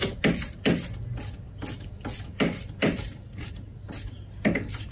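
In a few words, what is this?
ratchet wrench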